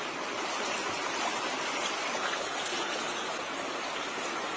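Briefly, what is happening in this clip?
Steady running water with a continuous rushing sound, broken by a few faint clicks now and then.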